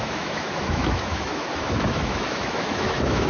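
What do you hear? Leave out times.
Water splashing and rushing around a kayak on a flowing river.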